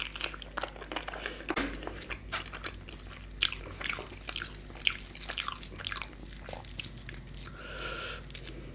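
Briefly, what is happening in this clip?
A person chewing and biting on chicken curry eaten by hand, recorded close to the microphone: wet chewing with many short, irregular clicks and smacks.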